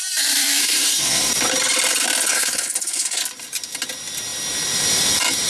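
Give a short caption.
Woodworking tool noise: power tools cutting and drilling plywood and timber battens, mixed with many sharp knocks and clicks of wood being handled.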